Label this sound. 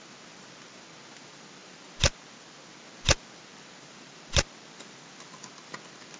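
computer mouse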